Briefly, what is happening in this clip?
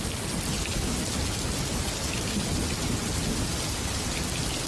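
Steady rain falling.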